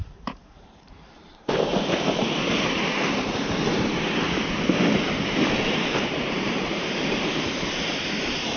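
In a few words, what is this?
wind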